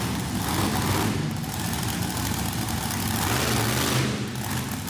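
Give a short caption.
Monster truck engine revving hard and unevenly.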